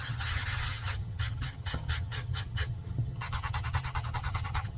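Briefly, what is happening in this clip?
A felt-tip marker's broad chisel tip scrubbing across paper while a small area is coloured in. It is faint and comes in long stretches of strokes broken by short pauses, over a faint steady low hum.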